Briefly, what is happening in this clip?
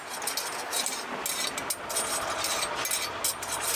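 Rice-puffing pressure cooker running with a steady mechanical noise.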